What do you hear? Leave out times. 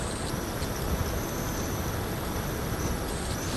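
Onboard sound of an electric RC plane in flight: loud, steady wind rush over the airframe and camera microphone, with the high whine of its Turnigy D3536 brushless motor and 8x6 propeller.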